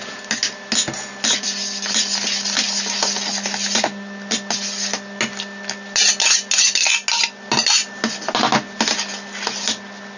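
Metal ladle clinking and scraping against a stainless steel pot as tomato purée is poured in and stirred. A steady low hum runs underneath and stops suddenly near the end.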